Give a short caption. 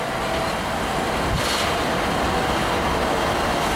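Freight wagons rolling past at close range.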